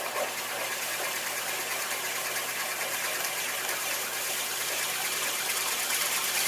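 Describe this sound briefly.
Wet hands and a rib rubbing on a clay tumbler as it spins on a pottery wheel.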